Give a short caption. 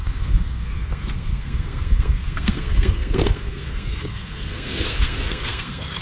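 Wind buffeting the microphone in an irregular low rumble, with birds calling in many short chirps that mostly fall in pitch, over a steady high hiss.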